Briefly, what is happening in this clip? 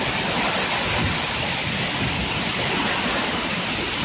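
Heavy downpour with gusting wind: a steady rushing hiss of rain, with wind buffeting the microphone in uneven low rumbles.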